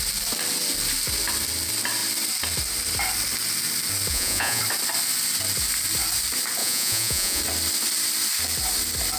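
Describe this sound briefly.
Chopped onions sizzling in melted butter in a hot non-stick frying pan, with a spatula stirring and scraping them. The spatula knocks against the pan a number of times.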